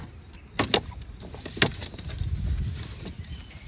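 Hands working a raw whole chicken on a metal tray, stuffing chopped herbs into it: soft wet handling sounds, with two sharp clicks about a second apart, the first about a second in, and a low rumble after two seconds.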